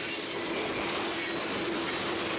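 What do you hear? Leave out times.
A freight train rolling past close by, its cars rumbling and clattering over the rails with a steady wheel squeal.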